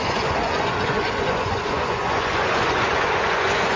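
Small sea waves washing at the shoreline, a steady rush that swells toward the end.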